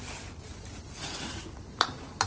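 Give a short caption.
Scattered sharp clinks and clicks of ceramic noodle bowls and a metal ladle against a stainless steel counter as bowls are filled.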